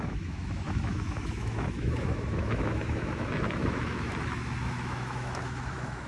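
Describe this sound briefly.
A car engine running as it drives along, a steady low hum that shifts slowly in pitch, with wind buffeting the microphone.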